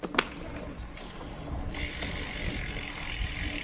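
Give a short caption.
Wind buffeting the microphone of a handlebar-mounted action camera on a moving road bike, with road rumble.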